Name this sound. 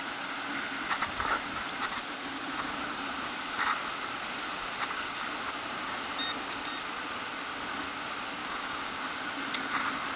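shovel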